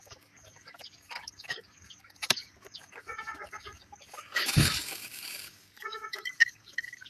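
Chickens clucking in short calls several times, with scattered small clicks and one loud rustling thump about four and a half seconds in.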